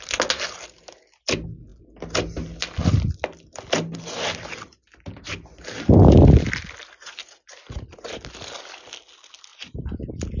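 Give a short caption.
Hands squishing, folding and stretching a large lump of glossy slime mixed with foam beads, giving irregular wet squelches, sticky pops and crackles.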